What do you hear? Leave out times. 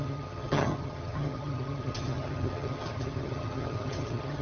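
Kitchen knife cutting a head of cabbage on a cutting board: a few separate sharp knocks.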